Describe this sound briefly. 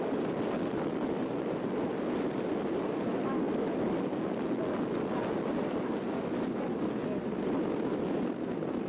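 Tour boat underway at sea: a steady, loud rush of engine and water noise with wind buffeting the microphone.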